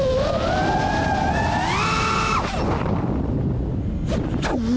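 FPV quadcopter's motors whining, the pitch sliding up and down with the throttle over a constant rush of wind. Near the end two quick sharp rises in pitch come as the throttle is punched, before the motors settle to a low steady whine.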